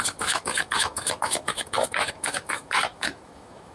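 Tarot cards being shuffled by hand: a quick run of crisp card snaps and flicks that stops a little over three seconds in.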